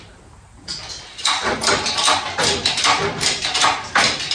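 Hydraulic engine hoist being pumped by hand to lift an engine block on its chains: a regular run of clunks and creaks, about two or three a second, starting about one and a half seconds in.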